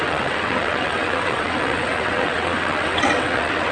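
Steady background hiss, with a single sharp click a little after three seconds in.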